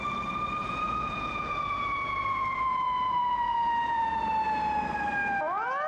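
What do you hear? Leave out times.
Fire truck sirens: a wail that winds up quickly and slowly falls, again and again.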